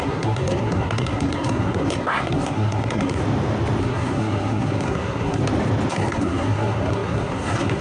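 Plastic clicks and clacks from a Kamen Rider Ryuki Legend Series toy belt buckle being handled, the loudest about two seconds in and two lighter ones near the end, over a steady low background hum.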